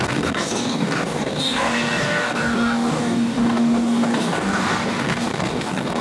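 Motorboat running at speed, with wind buffeting the microphone and the rush of engine and water as a loud, steady noise. Partway through, a child's high voice calls out for about a second and a half.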